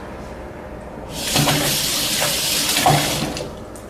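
Kitchen sink tap turned on and off, water running into the sink for about two seconds, with a few light knocks against the sink.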